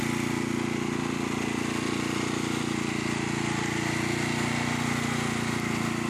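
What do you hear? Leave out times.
Scag 36-inch walk-behind mower's engine running steadily as the machine is driven around.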